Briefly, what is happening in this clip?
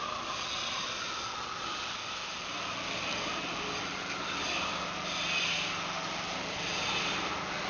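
Propane torch flame running with a steady roar while the bronze is heated for patination.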